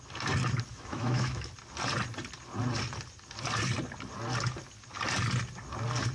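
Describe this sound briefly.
Electrolux LDD16 16 kg top-load washing machine agitating a load at its extra-low water level.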